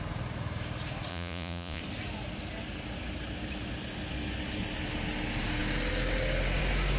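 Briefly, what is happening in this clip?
Motor vehicles passing on a road: a steady low traffic rumble.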